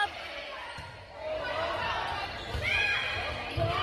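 Volleyball rally on a hardwood gym court: a loud shout at the very start, then a background of voices with dull thumps of the ball being played near the end.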